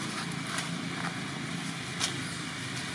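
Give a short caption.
A steady low engine hum, with a few sharp clicks over it.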